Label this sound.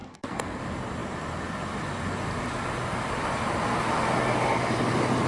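diesel train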